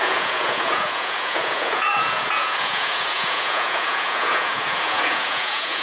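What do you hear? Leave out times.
Hudswell Clarke 0-6-0 saddle-tank steam locomotive working hard as it passes.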